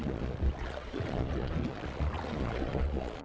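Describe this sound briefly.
Water splashing and lapping right at the microphone as it moves through a pool, with low buffeting rumble.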